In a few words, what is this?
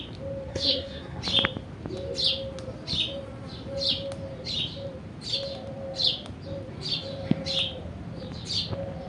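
squirrel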